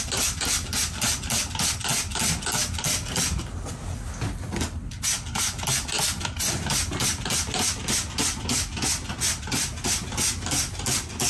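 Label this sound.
spray bottle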